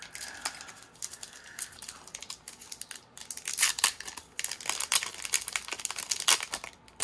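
Foil wrapper of a Pokémon trading card booster pack crinkling and tearing as it is ripped open by hand, in a run of sharp crackles, loudest about four seconds in and again about six and a half seconds in.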